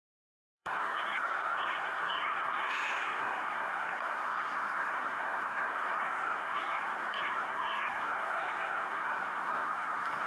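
Outdoor ambience: small birds chirping in short, repeated calls over a steady rushing background noise, starting about a second in.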